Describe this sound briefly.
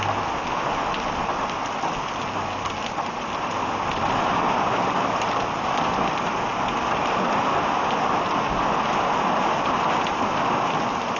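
Heavy rain pouring onto a wet street: a dense, steady hiss that swells and eases, with scattered drops tapping close by.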